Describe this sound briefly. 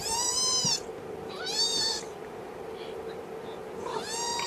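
Two-and-a-half-week-old kittens mewing.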